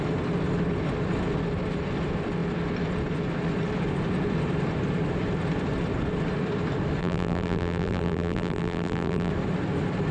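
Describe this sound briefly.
Cat 140M3 motor grader working along an icy road: the diesel engine and the blade's toothed bit boards grinding over ice make one steady, even rumble and scrape that does not let up.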